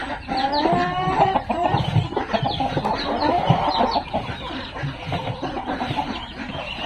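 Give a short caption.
A flock of free-range chickens and roosters clucking and calling over one another, with many short, overlapping chirps throughout.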